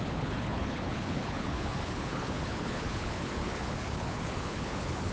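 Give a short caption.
Waterfall: whitewater rushing down a steep granite rock chute in a loud, steady rush.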